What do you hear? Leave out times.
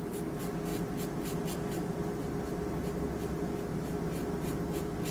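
Paintbrush bristles stroking and dabbing across wet watercolor paper: a run of small scratchy ticks over a steady low hum.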